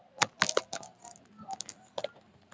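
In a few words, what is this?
static noise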